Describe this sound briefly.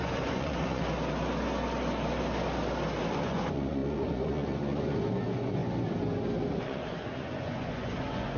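Fendt 712 Vario tractor engine running steadily as the tractor drives a rear-mounted maize leveller through a heap of milled corn cob mix.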